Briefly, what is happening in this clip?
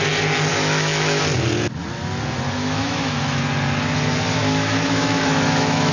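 Off-road race vehicle engine running loud at high revs with a steady pitch.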